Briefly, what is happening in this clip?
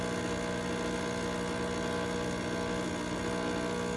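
DēLonghi EC-702 espresso machine's vibration pump humming steadily as it pushes water through the portafilter for a double shot, espresso streaming from both spouts into the cup.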